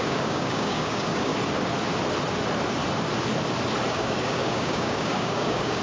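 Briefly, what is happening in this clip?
Potato washer running: a steady rush of spraying and pouring water, with the rumble of the machine and tumbling potatoes underneath.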